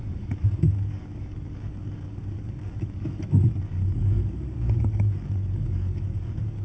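Hummer engine running at low speed, a steady low rumble heard from a camera mounted on the hood, with a few knocks and thumps as the truck crawls over rough desert ground.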